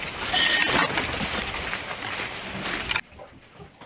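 Chickens moving about on a woodpile among dry leaves: rustling and scratching, with a brief call about half a second in. Near the end the sound drops suddenly to faint, scattered ticks.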